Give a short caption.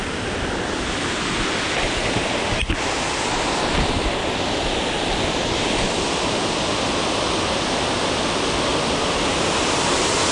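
Steady rush of falling water from a waterfall, growing slightly louder.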